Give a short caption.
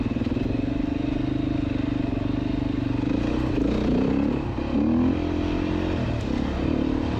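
Dirt bike engine running continuously while riding.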